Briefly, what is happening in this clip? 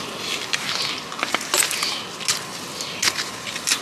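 Small garden hand trowel working loose soil.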